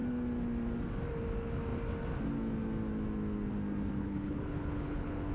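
Kawasaki Z900's 948 cc inline-four engine running hard in first gear, its pitch easing slowly down and shifting about two seconds in, with a steady rush of wind over it.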